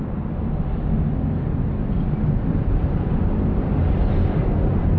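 Steady low rumble of city road traffic, slowly growing louder.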